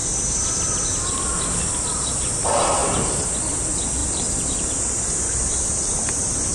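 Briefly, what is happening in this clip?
Cicadas singing in a steady, high-pitched chorus.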